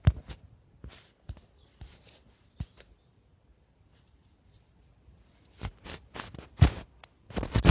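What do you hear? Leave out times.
Irregular light scratching and rubbing with scattered small knocks.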